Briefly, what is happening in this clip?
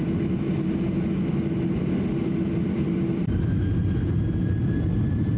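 Boeing 737-800's CFM56 engines heard from inside the cabin, running steadily at taxi power.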